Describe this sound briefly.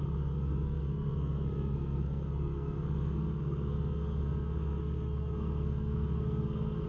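Cessna 172's engine and propeller drone in flight, a steady low hum.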